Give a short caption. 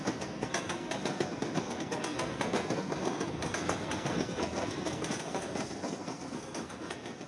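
Freight cars rolling past at close range: steel wheels clattering over the rail joints in a steady clickety-clack.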